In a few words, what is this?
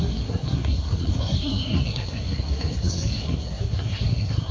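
rooster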